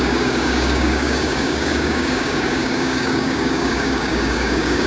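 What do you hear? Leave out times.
Fire pumper's Caterpillar C12 diesel engine running steadily at raised revs to drive the pump feeding the deck gun, a heavy hum with a held tone that creeps slightly higher.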